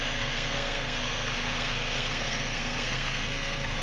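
Cat D6K2 dozer's diesel engine idling steadily, heard from inside the cab.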